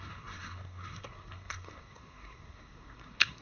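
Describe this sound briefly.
Chewing a bite of a Church's handheld chicken pot pie, close to the microphone.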